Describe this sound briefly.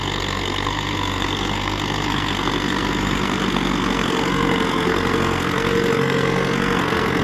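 1998 Massey Ferguson tractor's diesel engine running steadily while pulling a tine cultivator through the soil.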